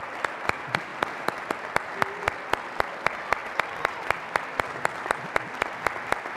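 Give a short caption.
Audience applauding.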